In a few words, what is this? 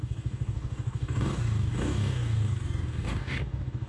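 motorcycle engine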